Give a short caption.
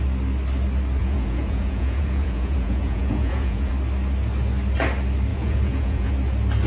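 Electric pedicure drill's motor running with a steady low hum, with a few sharp clicks of metal instruments.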